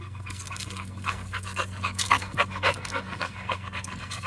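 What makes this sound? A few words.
dog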